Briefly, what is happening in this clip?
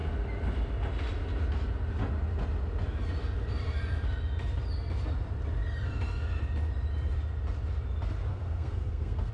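Diesel locomotive hauling a passenger train out of the station and past at close range.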